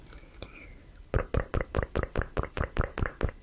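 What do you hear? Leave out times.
Close-miked ASMR mouth sounds.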